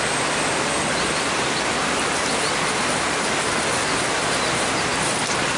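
Steady outdoor background hiss with a few faint, short high chirps and a single sharp click near the end.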